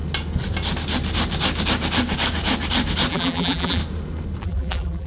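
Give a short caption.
Onion being grated by hand on a flat stainless-steel grater.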